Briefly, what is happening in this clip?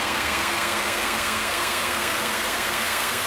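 A modified pulling tractor's supercharged engines idle at the line.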